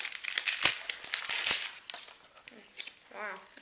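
Wrapper of a 1988 Topps football sticker pack crinkling and tearing as it is ripped open by hand, busiest in the first two seconds and then dying down.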